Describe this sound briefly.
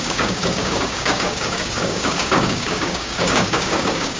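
Steady rain falling.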